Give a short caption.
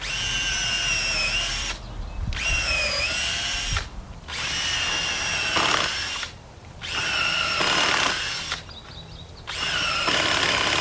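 Cordless drill boring holes into a dead standing tree trunk with a long 6-inch bit. The motor whines in a string of short trigger runs with brief pauses between them, and its pitch sags now and then as the bit loads up in the wood.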